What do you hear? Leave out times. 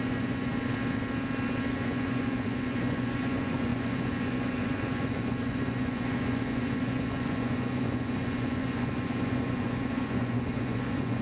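DJI F450 quadcopter in flight, its four 2212 920 kV brushless motors and propellers giving a loud, steady, multi-tone hum.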